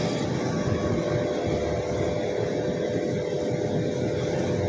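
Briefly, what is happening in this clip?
A steady machine-like hum over a wash of noise.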